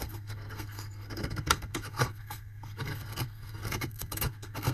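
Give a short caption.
Carving knife slicing small chips from Alaskan cottonwood bark: scattered short cuts.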